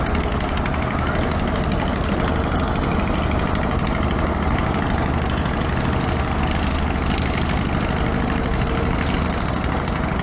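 Small boat engine running steadily with a fast, even chugging beat, dropping off at the very end.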